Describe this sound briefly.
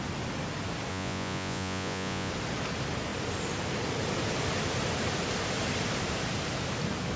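Steady outdoor background hiss.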